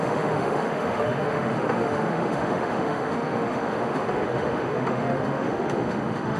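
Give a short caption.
Exmoor-built 0-4-2T narrow-gauge steam locomotive approaching and passing with its passenger train.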